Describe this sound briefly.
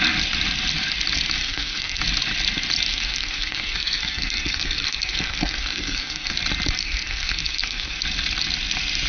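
Steady hiss that swells and fades several times.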